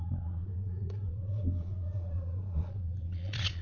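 Cardboard trading-card hanger box being torn open by hand: small clicks and rustles, then one short sharp rip about three and a half seconds in. A steady low hum runs underneath throughout.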